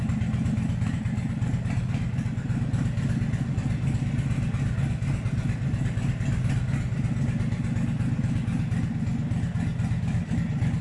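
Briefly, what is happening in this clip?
Harley-Davidson Sportster Seventy-Two's air-cooled V-twin idling steadily, with a fast, even pulse of exhaust beats.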